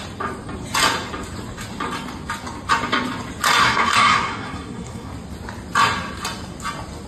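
A dog eating from a stainless-steel plate: scattered scrapes and clinks as its muzzle and teeth knock the metal plate. The loudest clatter comes about three and a half seconds in, with another sharp one about two seconds later.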